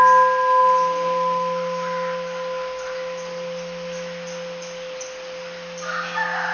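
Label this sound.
bell-metal vessel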